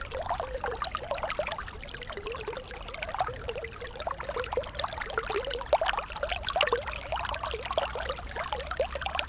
old river bed, drava, melje, maribor - small stream spring poema, through stones